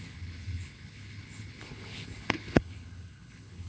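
Two sharp clicks about a quarter-second apart, a little past the middle, over a faint low background hum.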